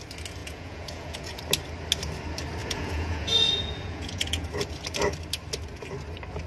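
Enamelled copper winding wire rustling and jingling as a hand pushes a coil into the slots of a motor stator, with scattered sharp clicks. A steady low hum runs underneath.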